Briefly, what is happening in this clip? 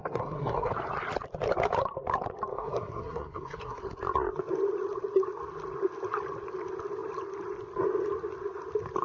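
Muffled underwater sound from a camera held below the surface while snorkelling: gurgling, sloshing water with scattered clicks over a steady low hum.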